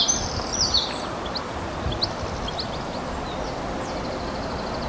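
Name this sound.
songbird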